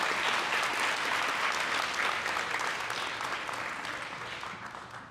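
Audience applauding, the clapping gradually dying away over the last few seconds.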